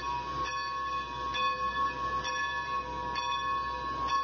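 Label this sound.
locomotive bell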